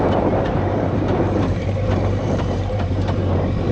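Off-road 4x4 running steadily across sand dunes: a continuous low engine drone with noise from the ride and scattered light clicks.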